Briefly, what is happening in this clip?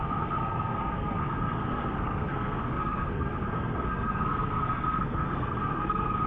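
Experimental dark-ambient noise drone.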